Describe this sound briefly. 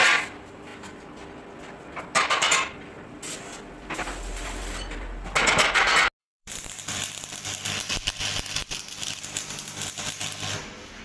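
Metalworking workshop noise: an electric plate-rolling machine bending a steel sheet, run in short starts and stops, with the crackle of arc welding and clanks of sheet steel. The sound changes abruptly several times as the footage is cut together.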